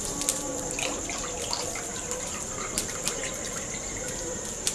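Beaten egg-and-milk mixture pouring and dripping from a steel bowl into a kadai, with a few small scattered clicks, against a steady high chirring in the background.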